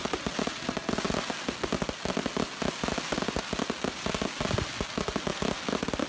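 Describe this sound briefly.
Aerial fireworks going off in a continuous barrage: many shell bursts and crackling stars packed close together, with bang after bang and no let-up.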